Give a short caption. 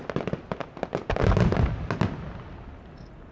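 Aerial fireworks shells bursting in rapid volleys, deep booms mixed with sharp cracks.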